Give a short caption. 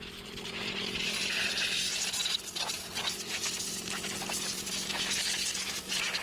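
Compressed-air blow gun hissing in a long, near-continuous blast with a few brief breaks, blowing dirt and debris off a lawn mower engine with its flywheel removed. It starts abruptly and cuts off abruptly.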